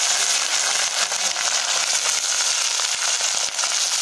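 Cut potato sticks sizzling and crackling in hot oil in an iron wok, as handfuls of raw potato are dropped in.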